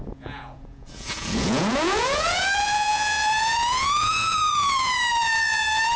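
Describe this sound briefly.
Steam whistle on the funnel of the steamship Shieldhall blowing one long blast.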